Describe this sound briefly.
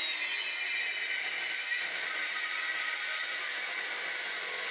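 Small table saw running and ripping a long wooden plank.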